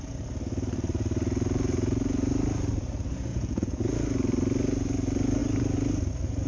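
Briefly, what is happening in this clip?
Suzuki DR 400 dual-sport motorcycle's single-cylinder four-stroke engine running on the move, its pitch rising and falling again and again as the throttle opens and closes, with a few sharp clicks.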